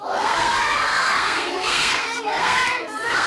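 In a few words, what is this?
children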